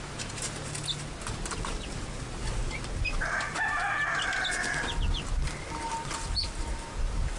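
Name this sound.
rooster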